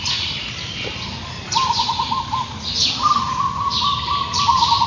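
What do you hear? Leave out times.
Several birds singing at once: short trilled notes repeated again and again, lower whistled notes that rise and fall, and a steady layer of high chirping.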